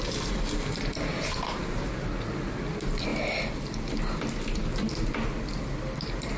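Close-miked eating sounds: wet chewing and squishing with scattered mouth clicks.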